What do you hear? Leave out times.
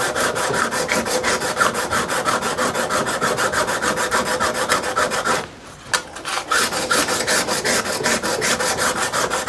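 Steel card scraper being rubbed back and forth on a sharpening stone in quick, even strokes with a faint metallic ring, honing its edge.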